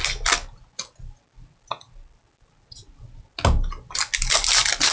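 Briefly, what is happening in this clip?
A trading-card pack's foil wrapper torn open and crinkled.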